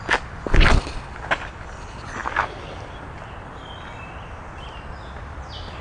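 Footsteps of a disc golfer's run-up and throw on a dirt tee pad, picked up close by a clip-on mic. There are a few steps, the loudest a heavy thud about half a second in, and a last scuff near three seconds, after which only faint outdoor quiet remains.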